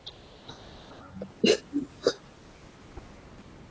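Three short, sharp vocal sounds from a person in quick succession about halfway through, the first the loudest, heard over a video-call microphone against quiet room tone.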